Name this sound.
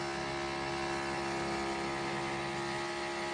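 electric motor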